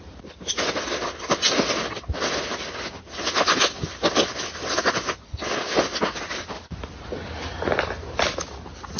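Plastic packaging crinkling and rustling as a plastic mailer and a parts bag are opened and handled, in irregular crackles.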